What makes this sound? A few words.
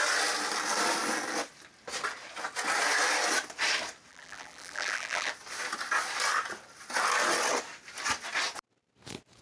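trowel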